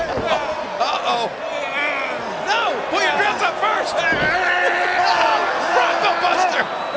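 Wrestling ring thud as a wrestler is knocked down onto the canvas just after the start, with a second, softer thud midway. Men's voices run throughout.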